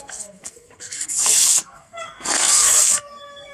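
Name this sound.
blade cutting paper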